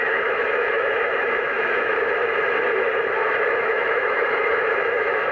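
Steady, even static hiss from a President HR2510 radio's speaker, its receiver open on 27.025 MHz with no one talking on the channel.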